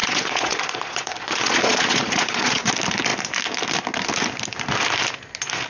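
Plastic Nesquik Duo cereal bag crinkling and rustling irregularly as hands pull it open and handle it.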